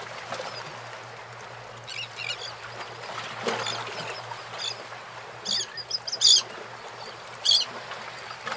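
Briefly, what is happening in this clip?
Birds calling.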